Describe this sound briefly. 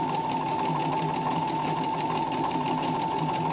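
Sewing machine stitching continuously at a steady speed in free-motion embroidery, a steady motor hum over rapid, even needle strokes.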